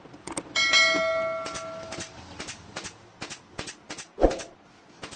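Pneumatic upholstery staple gun firing a dozen or so sharp shots at an irregular pace, about two a second, as elastic webbing is fastened to a wooden sofa frame. The heaviest shot, with a dull thump, comes about four and a half seconds in. About a second in, a metallic clang rings on for about a second and a half.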